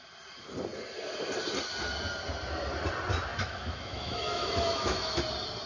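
Low-floor tram running close past on street track, with a heavy rumble of wheels on the rails, scattered clicks and faint thin squeals. It comes in loud about half a second in and eases off near the end.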